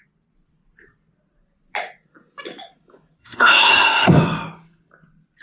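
A man coughing: one loud, harsh cough about three seconds in with a second push right after it, following a few faint mouth clicks while eating.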